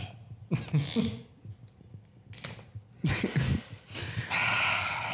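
Men's voices close on microphones in a quiet room: a few short mumbled sounds, then a long breathy exhale near the end.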